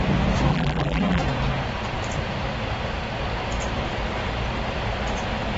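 A handful of small, sharp clicks, some in quick pairs, scattered over quiet room tone with a low hum.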